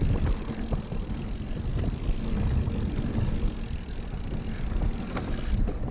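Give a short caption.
Enduro mountain bike descending a dirt forest trail at speed: steady wind noise on the camera microphone over the tyres rolling on dirt, with frequent knocks and rattles from the bike over bumps.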